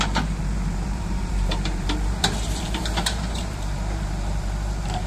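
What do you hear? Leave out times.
JCB 3DX backhoe loader's diesel engine running steadily under load as the bucket digs out a coconut tree's root ball. Scattered sharp clicks and knocks from the digging come through over the engine.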